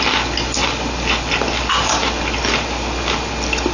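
People chewing drizzled kettle corn popcorn: faint, irregular crunches, with a couple of sharper crunches about two seconds in.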